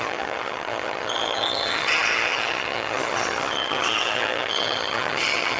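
Basketball game in a large gym: sneakers squeaking on the hardwood floor, repeated short high squeaks, with a ball bouncing and players' voices echoing in the hall.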